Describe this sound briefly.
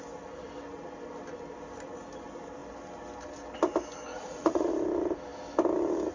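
A few sharp metal clicks from a four-jaw chuck on a mini lathe being adjusted.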